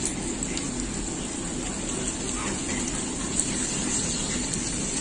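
Gujiya pastries frying in hot desi ghee in a pan: a steady soft sizzle with scattered small crackles.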